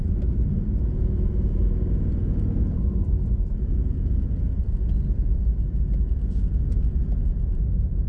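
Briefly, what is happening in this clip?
Steady engine drone and tyre rumble of a 4WD cruising at highway speed on a sealed road, heard from inside the cabin.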